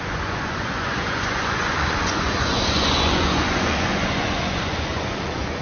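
A vehicle passing by: its sound swells about one and a half seconds in, peaks a little past the middle and fades away, over a steady low rumble of city traffic.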